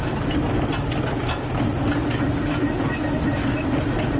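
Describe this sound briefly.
Farmall tractor engine running steadily while it pulls a rear-unloading manure wagon. Over the engine comes a constant fast clatter of clicks and clanks from the wagon's PTO-driven apron chain and running gear as the load is unloaded off the back.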